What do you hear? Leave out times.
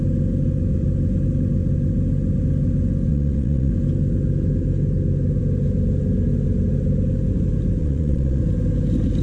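Refrigeration vacuum pump running steadily with an even mechanical hum.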